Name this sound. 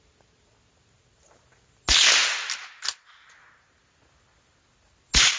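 rifle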